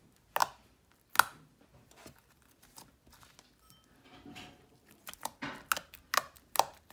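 Glue slime, activated with laundry detergent and with small hair elastics mixed in, being pressed and stretched by fingers: sharp clicks and pops, two loud ones in the first second and a half, then a quicker run of smaller pops from about five seconds in.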